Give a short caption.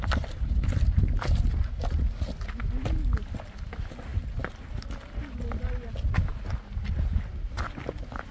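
Footsteps crunching over stony dirt ground, with wind rumbling on the microphone.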